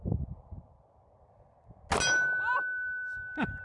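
A single .45 ACP pistol shot about two seconds in, followed at once by the clang of a hit steel target plate, which rings on as one steady high tone past the end.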